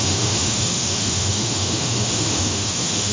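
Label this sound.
spray gun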